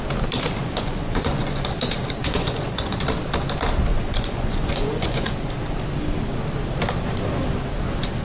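Typing on a computer keyboard: a string of faint keystroke clicks at an irregular pace.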